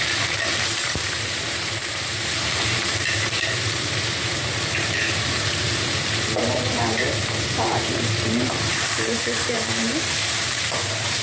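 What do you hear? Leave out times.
Chopped onions sizzling in hot oil and rendered fat in an iron wok, a steady frying hiss.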